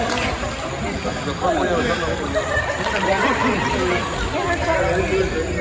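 Indistinct voices of several people talking and calling out across the water, none of it clear enough to make out.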